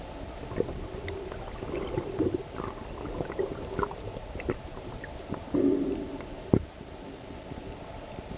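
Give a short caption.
Muffled underwater sound picked up by a camera held below the surface: low gurgling and rumbling that swells now and then.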